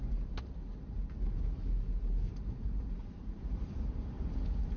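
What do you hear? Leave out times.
Car interior road noise while driving: a steady low rumble of tyres and engine.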